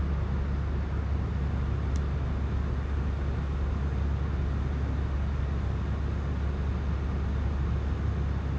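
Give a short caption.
Steady low hum with an even hiss over it.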